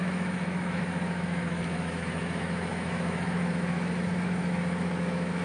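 Tractor engine running steadily while pulling a rear grader blade through dry pond dirt. Its note sags and drops near the end as the throttle comes back.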